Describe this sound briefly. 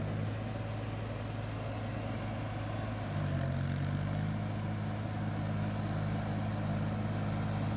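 Farm tractor's diesel engine running steadily under load as it plows a flooded paddy field.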